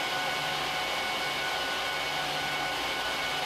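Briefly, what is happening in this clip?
HP ProLiant DL380p Gen8 server's six system fans running at high speed during POST and boot, a steady loud rush with several whining tones, not yet ramped down to idle.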